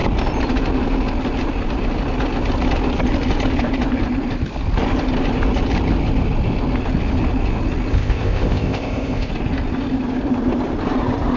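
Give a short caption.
Mountain bike ridden over a dirt trail, heard from a camera mounted on the bike: a steady rumble of tyres on the ground with the bike's rattling, which runs unbroken.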